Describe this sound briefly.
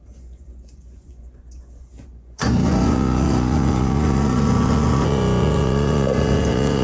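A few knocks.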